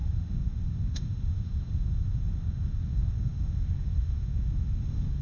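Wind buffeting the microphone: a steady, fluctuating low rumble, with one short sharp click about a second in.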